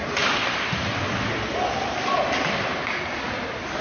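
Ice hockey play heard in an echoing indoor rink: a sharp crack of stick on puck or puck on the boards about a third of a second in, then two lighter clacks later, over the murmur and a brief call of spectators' voices.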